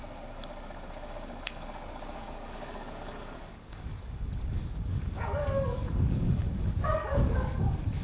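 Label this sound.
animal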